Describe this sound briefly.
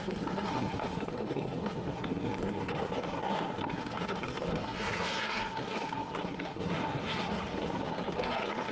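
Mitsubishi L200 pickup driving slowly on a snowy road, its engine running steadily.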